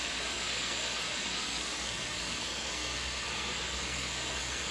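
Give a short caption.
Small plane's propeller engines running steadily, a loud rushing noise with tones that slowly slide up and down in pitch.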